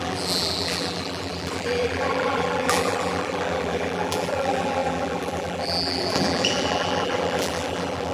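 Badminton rally: about half a dozen sharp racket strikes on the shuttlecock, a second or two apart, with several short high squeaks of shoes on the court floor. A steady low hum runs underneath.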